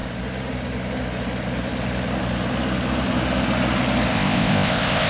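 Modified open jeep's engine pulling hard through deep mud, getting louder as it comes closer, with mud and water splashing from the tyres. The engine note drops near the end.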